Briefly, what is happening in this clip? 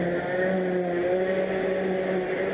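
Claas Jaguar 880 forage harvester running at working speed as it cuts and blows grass silage: a loud, steady machine drone, with a tractor running alongside.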